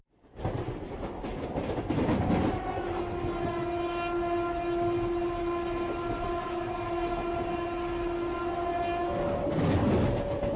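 Train running with a steady rumble and wheel clatter. About two and a half seconds in, its horn starts and holds one steady tone for some six seconds, then shifts to a different pitch near the end.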